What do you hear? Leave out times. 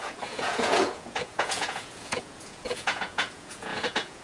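Metal parts being handled: a metal mounting plate offered up to an electric motor's face, giving a string of light clicks, knocks and short scrapes.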